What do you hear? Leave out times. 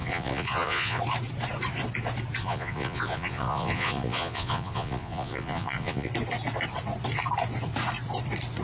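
Close-up eating sounds of ice-cream bars: crunchy bites into a chocolate-and-nut coating.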